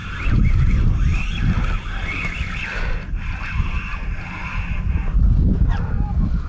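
Spinning reel being cranked in a steady whir while a hooked redfish is brought toward the kayak, over wind rumble on the microphone. The whir stops about five and a half seconds in.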